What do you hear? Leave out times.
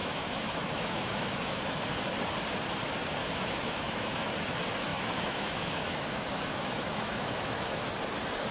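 Waterfall running high after heavy rain: a steady, loud rush of churning white water.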